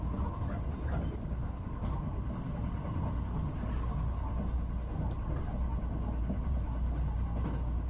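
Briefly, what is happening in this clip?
Moving train heard from inside the carriage: a steady low rumble of wheels on rails, with a few faint clicks now and then.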